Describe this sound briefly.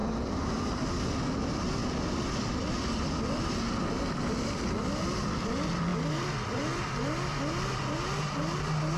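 A 72 V, 3000 W electric drift trike being ridden: the motor whine glides up and down in pitch as it speeds up and slows down, with short repeated swoops. Under it runs a steady rush of wind and road noise.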